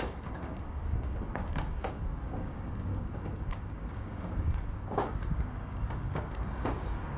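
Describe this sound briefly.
Wind rumbling on a body-worn camera's microphone, with scattered knocks and scuffs of footsteps and gloved hands on concrete and rusty sheet-metal roofing.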